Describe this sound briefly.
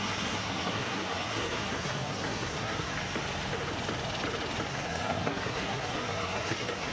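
AH-64D Apache attack helicopter flying a manoeuvre display overhead: the rotor and twin turboshaft engines give a steady, unbroken noise throughout.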